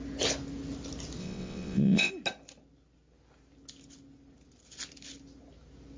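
A dish clinks lightly, then a loud hummed "mm-hmm" rises and falls in pitch about one and a half seconds in. After that come faint taps and parchment-paper rustles as fallen crumbs are picked up.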